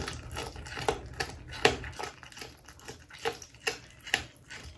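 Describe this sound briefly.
Domestic cat chewing a raw duck foot: a quick, irregular run of crunches and wet clicks from teeth working on skin and small bones.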